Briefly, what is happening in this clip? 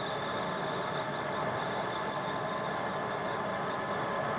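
Metal lathe running under power while a cutting tool turns a shoulder on a spinning brass part: a steady mechanical running sound with a high whine.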